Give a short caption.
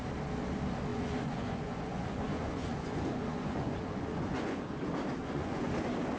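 Interior running noise of a Southeastern Class 465 Networker electric multiple unit at speed: a steady rumble of wheels on rail.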